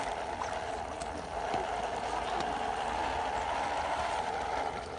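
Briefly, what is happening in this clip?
Electric motor and gears of a ZP 1001 RC crawler whining as it drives through muddy puddles, with water splashing around the wheels.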